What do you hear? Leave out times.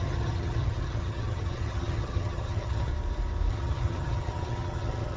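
CNC mill's Z-axis drive raising the spindle head under hand-wheel control.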